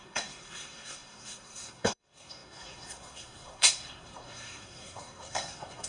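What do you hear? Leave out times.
Hens clucking and small birds calling.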